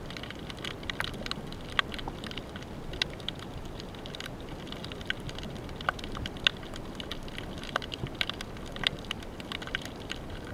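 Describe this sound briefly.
Underwater crackling heard on a rocky reef: a dense, irregular patter of small clicks over a faint hiss, with a few sharper clicks standing out.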